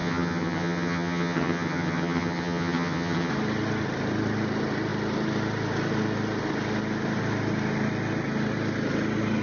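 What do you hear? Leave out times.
Craftsman riding lawn tractor engine running steadily at an even speed while the 42-inch deck mows grass.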